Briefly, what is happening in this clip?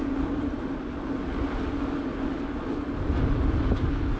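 Bicycle in motion: wind rumbling on the microphone over the tyres rolling on asphalt, with a steady low hum underneath.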